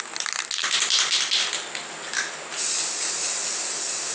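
Aerosol spray-paint can being shaken, its mixing ball rattling rapidly, then about three seconds in a steady hiss as it starts spraying light gray paint.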